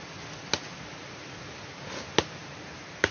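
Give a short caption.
Machete chopping into a woody plant stem.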